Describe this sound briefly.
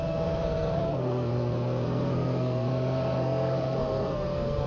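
FPV quadcopter's motors and propellers whining steadily, heard from its onboard camera; the pitch shifts up and down.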